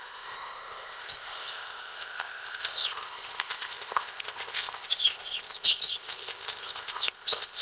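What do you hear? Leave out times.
Paper rustling and crinkling as the small card parts of a paper nano model kit are folded and handled.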